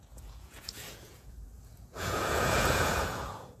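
A person blowing one long breath onto the embers of a small dying fire to revive it. The breath starts about two seconds in and lasts about a second and a half.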